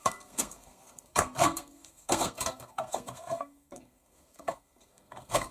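A steel stove angle iron being scraped and knocked clean of old clay and whitewash with a hand tool: irregular metallic clinks and scrapes, with a short lull just past the middle.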